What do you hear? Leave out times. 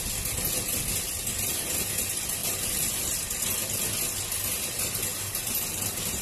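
Steady mechanical rattling with fast, dense clicking.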